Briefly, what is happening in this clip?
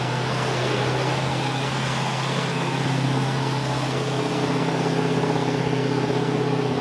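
V8 Land Rover Discovery 1 wading through a fast-flowing flooded river crossing: the engine pulls steadily with its revs slowly climbing, over the rush and splash of water around the wheels.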